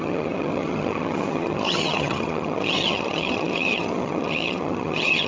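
A fly reel's drag paying out line in several short buzzes, each rising then falling in pitch, as a hooked brown trout takes line in surges. Under it runs a steady rush of river water.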